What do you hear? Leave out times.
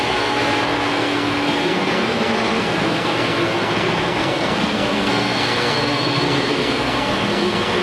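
1:5 scale Vario Bell 430 radio-controlled model helicopter in flight, its main and tail rotors and drive running steadily with a thin whine over a dense mechanical hum.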